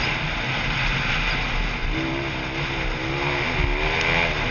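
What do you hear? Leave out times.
Honda CRF150R's four-stroke single-cylinder engine revving up and down again and again as the dirt bike is raced around the track, with a few sharp knocks.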